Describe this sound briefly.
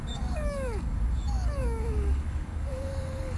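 Yellow Labrador retriever whining.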